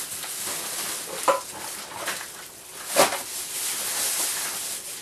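Spice jars and packets being rummaged through in a wire pull-out kitchen drawer: a steady rustle, a short clink about a second in, and a louder knock about two and a half seconds in.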